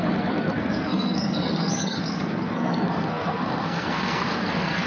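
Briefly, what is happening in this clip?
Steam-hauled train passing close by: GWR 94xx pannier tank No. 9466 and its coaches roll past on the rails with a steady rushing noise that fades slowly as the train draws away.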